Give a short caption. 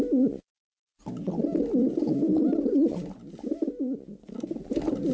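Pigeons cooing in low, repeated throaty phrases, broken by brief sudden silences several times.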